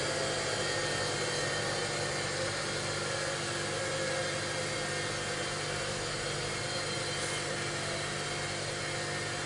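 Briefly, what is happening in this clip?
Small micro disc sander built from an old hard disk drive, its spindle motor turning the sanding disc with a steady whir and hum.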